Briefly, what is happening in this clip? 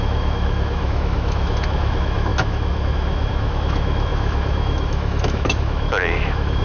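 Robin DR400's four-cylinder piston engine running at low power as the aircraft taxis after landing: a steady low drone.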